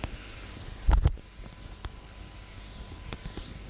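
Board duster rubbing chalk off a chalkboard, a steady hiss with a few sharp clicks, and one loud thump about half a second in.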